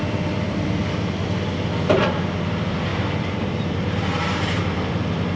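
Steady low rumble of heavy machinery running, with one brief louder clank about one and a half seconds in.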